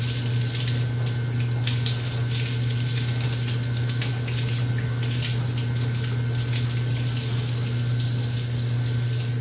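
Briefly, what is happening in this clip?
Kitchen faucet running steadily, the stream splashing over a glass pane held under it and into the sink, with a steady low hum underneath; the glass is being rinsed of laser-marking spray residue after laser etching.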